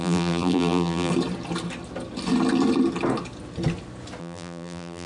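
Water splashing and running off in a stainless steel kitchen sink just after the tap is shut off, as a freshly rinsed raw pheasant is handled. The sound comes in uneven bursts with a couple of short knocks, then goes quiet.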